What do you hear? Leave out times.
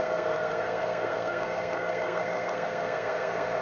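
CNC milling machine spindle running a 4-flute carbide end mill at 4400 RPM, cutting Damascus steel in an adaptive clearing pass, with coolant spraying onto the cut. A steady whine of several pitches that holds unchanged.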